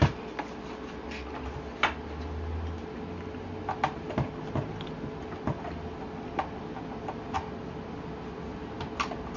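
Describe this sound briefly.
Irregular sharp plastic clicks and taps as a screwdriver works at the plastic rear casing of an Audi TT MK1 instrument cluster.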